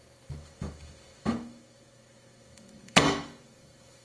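Soap loaf being cut on a wooden-and-plastic single-bar wire soap cutter: three soft knocks in the first second and a half as the loaf is handled on the plastic tray, then a sharp knock with a short ring about three seconds in, the loudest sound, as a bar is cut off.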